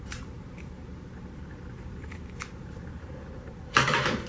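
Soft handling noises from a crocheted yarn shawl: a few faint clicks, then a brief, louder rustle about four seconds in.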